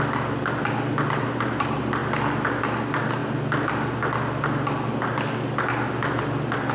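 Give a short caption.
Table tennis balls being struck and bouncing.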